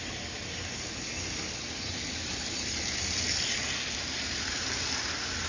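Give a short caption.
Bachmann HO scale diesel locomotive pulling its freight cars around a track loop.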